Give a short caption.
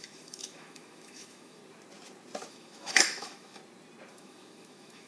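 Eggs being cracked against the rim of a mixing bowl: sharp taps.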